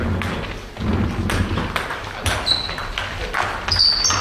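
A table tennis ball clicking sharply off the bats and table in a doubles rally, in an irregular run of quick hits. Near the end there are short high squeaks from players' shoes on the hall floor.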